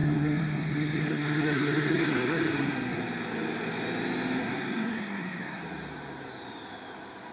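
Off-road vehicle's engine working under load in deep mud: it holds a steady, strained note for about three seconds, then the revs drop, and the sound eases off toward the end with a falling whine.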